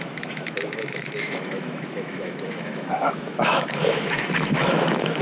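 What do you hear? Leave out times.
Fishing reel clicking in short rapid runs as line is worked during the fight with a steelhead.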